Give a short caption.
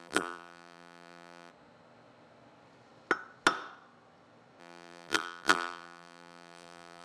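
Small hammer striking a steel punch held on a metal bearing housing.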